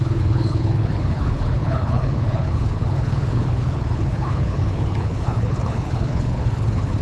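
Busy street ambience: a steady low engine drone of motor traffic, with voices of passers-by in the background.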